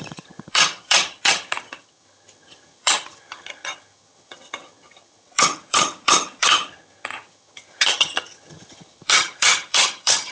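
Ball-peen hammer striking red-hot sheet steel on an anvil, each blow with a short metallic ring. The blows come in short clusters with pauses between, ending in a quick run of about ten strikes, as the edge of a fold-formed dish is flattened.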